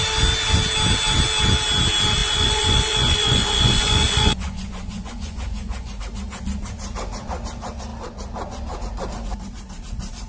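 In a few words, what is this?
rotary tool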